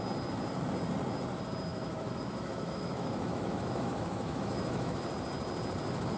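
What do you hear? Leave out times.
Helicopter engine and rotor running steadily in flight, heard loud from inside the cabin, with a faint high steady whine above the noise.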